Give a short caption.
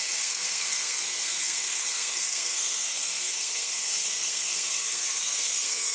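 Large vertical sawmill band saw running and ripping long planks into thin boards, a loud, steady noise without breaks.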